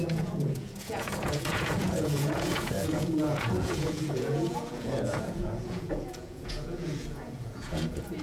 köln, antwerpener str. - wahl / electing
making the right choice...
27 September 2009, ~14:00